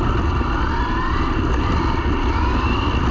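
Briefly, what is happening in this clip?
Onboard sound of an RC car with knobby tyres driving fast over rough asphalt and grass: a loud rumble and rattle of tyres and chassis on the ground, with the motor's whine rising in pitch as it speeds up. The sound drops away briefly several times.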